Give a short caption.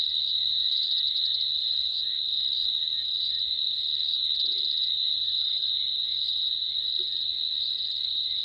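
Crickets trilling in a continuous chorus that holds one steady high pitch, with scattered faint higher chirps.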